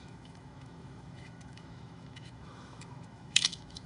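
Small plastic doll pieces and packaging being handled: a few faint ticks, then a brief sharp crackle of plastic about three and a half seconds in, over a faint steady low hum.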